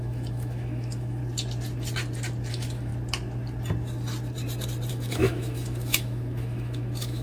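Kitchen knife cutting a raw chicken leg quarter on a wooden cutting board, separating the meat from the bone: scattered small clicks and scrapes of the blade, a few a little louder about three and a half, five and five and a half seconds in, over a steady low hum.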